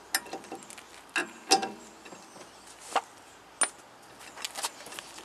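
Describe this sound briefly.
A metal hand tool knocking and scraping against the rusty hub of a car's rear brake rotor. It makes irregular sharp metallic clicks, some with a short ring, about a dozen in all.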